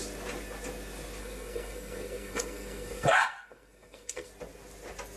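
A cairn terrier barks once, a little past halfway, over the steady hum of a running washing machine.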